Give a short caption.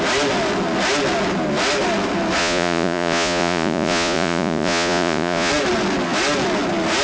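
Honda's 1960s 247cc six-cylinder four-stroke racing motorcycle engine revving hard on a stationary run-up.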